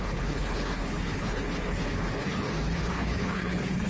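A vehicle engine idling steadily, a low hum under an even hiss, with a slight change in the hum near the end.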